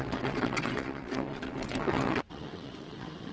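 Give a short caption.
Hailstones pelting down, a dense rattle of many hard impacts.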